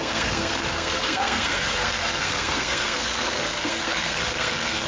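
Butter melting into a bread-and-water gravy base, sizzling in a metal wok over a gas flame, with a spoon stirring and scraping through it. The sizzle is a steady hiss throughout.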